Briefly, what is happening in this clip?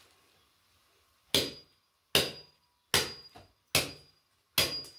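Long butcher's knife chopping through the ribs of a slaughtered carcass.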